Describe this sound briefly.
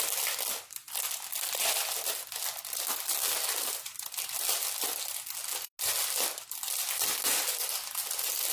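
Clear plastic bag of diamond-painting drill baggies crinkling in the hands as it is handled and sorted through, in irregular rustling bursts.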